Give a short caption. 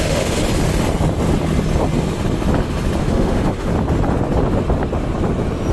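Vehicle engine and road noise while riding along a road, with wind rumbling on the microphone, steady throughout.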